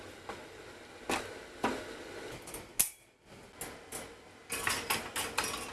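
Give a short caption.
Parts of a black metal camping-gear frame clacking and rattling as it is unfolded and assembled by hand: irregular sharp clicks and knocks of rods and fittings, in busy clusters with short quieter gaps.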